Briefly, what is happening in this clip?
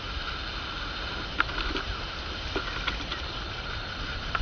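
Steady outdoor ambience: a low rumble under a steady high-pitched drone, with a few faint clicks.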